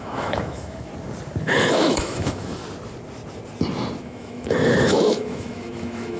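A person crying: sharp, gasping sobs and sniffs in separate bursts, the loudest about one and a half seconds in and another about four and a half seconds in.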